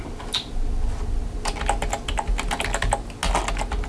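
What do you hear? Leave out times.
Typing on a computer keyboard: several quick runs of key clicks with short pauses between them.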